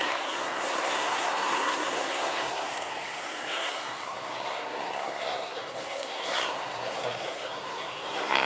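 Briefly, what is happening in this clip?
Large electric scale RC AH-1 Cobra helicopter in flight: rotor blade whoosh with a steady electric motor whine, swelling and fading as it manoeuvres.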